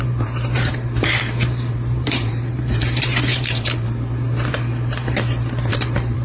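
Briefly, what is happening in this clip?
Hands handling trading-card packaging and Panini Prizm football cards: scattered light clicks, snips and rustles, as a cardboard hanger box is opened and its cards sorted. A steady low hum sits underneath.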